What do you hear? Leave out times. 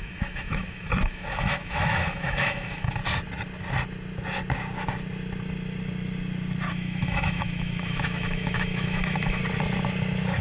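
A small vehicle engine running steadily on the beach.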